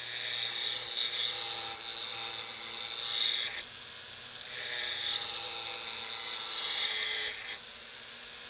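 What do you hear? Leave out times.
Checkering cutter scoring lines into a wooden grip blank: a scratchy cutting noise that swells and eases with each pass, over a steady low hum.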